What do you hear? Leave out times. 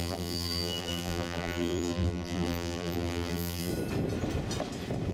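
Ringling Bros. and Barnum & Bailey circus train rolling past close up, its cars rumbling and clattering steadily over the rails.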